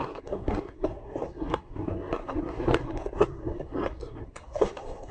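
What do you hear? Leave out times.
Close-up chewing and crunching of shaved ice in the mouth, a rapid irregular string of sharp crunches, with a metal spoon scraping into the ice in a steel bowl.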